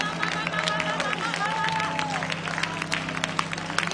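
Church congregation clapping irregularly and calling out over sustained low organ notes during a pause in the preaching.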